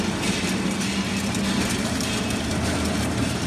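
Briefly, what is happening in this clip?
Ring die feed pellet mill running steadily under load while it extrudes feed pellets: an even, loud mechanical drone.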